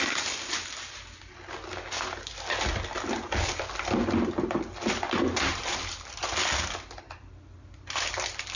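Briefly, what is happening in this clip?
Plastic packaging crinkling and rustling in irregular bursts as a deflated vinyl stability ring is pulled from its bag and unfolded by hand.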